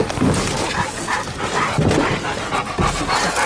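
Hog-hunting dogs moving about close to the microphone, with short, irregular sounds of breathing and movement.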